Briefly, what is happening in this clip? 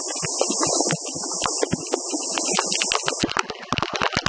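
Waterfall spray and water drops hitting a wet 360 action camera's microphones.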